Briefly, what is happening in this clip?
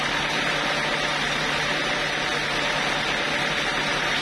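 Band sawmill running idle with no log in the cut: a steady whirring drone of the motor and spinning blade.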